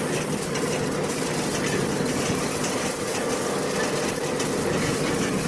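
Vehicle engine running steadily while driving across a paddock, heard from on board as a constant hum mixed with driving noise.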